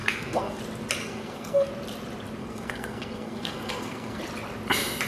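Pool water dripping and lapping, with the pool drain gurgling in irregular blops. A brief louder rush of water noise about four and a half seconds in.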